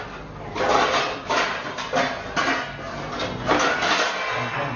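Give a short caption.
Metal spatula scraping and stirring food in a frying pan, in repeated scraping strokes with short pauses between them.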